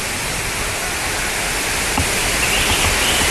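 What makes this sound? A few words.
woodpecker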